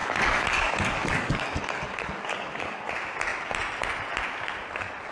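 Audience applauding, with one nearby person's claps standing out sharply about three times a second; the applause dies away near the end.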